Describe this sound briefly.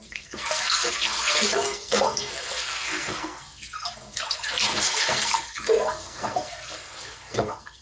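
Water splashing and sloshing irregularly in a tank of live bigeye scad, stirred at the surface.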